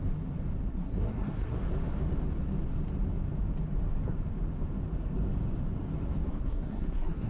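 Dodge Challenger Scat Pack's 6.4-litre HEMI V8 and tyres as the car cruises at steady speed, a constant low engine and road drone with no revving.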